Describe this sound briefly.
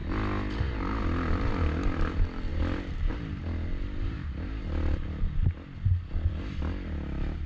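Dirt bike engine revving up and down under hard throttle on a rough trail, with frequent sharp knocks and rattles from the bike.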